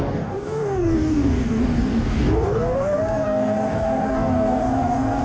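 FPV racing quadcopter's T-Motor F60Pro II brushless motors and 5-inch propellers whining, heard from the onboard camera with wind rush. The pitch drops as the throttle is cut at the start and slides lower for about two seconds. About two and a half seconds in it rises sharply and then holds a steady, higher whine.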